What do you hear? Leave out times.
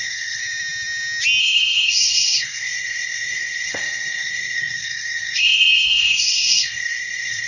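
A cicada singing a loud, shrill, high-pitched buzz.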